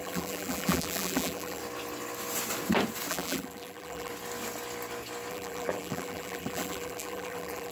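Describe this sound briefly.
A rabbit digging and shuffling in hay, shredded newspaper and a cardboard box, heard as a few short scratches and knocks.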